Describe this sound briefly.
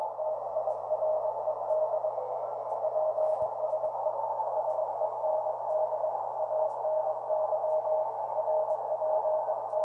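Weak Morse code (CW) signal received on the 630-metre band by a Kenwood TS-570D transceiver: a single keyed tone sounding out dots and dashes through a steady band of static, with a low steady hum underneath.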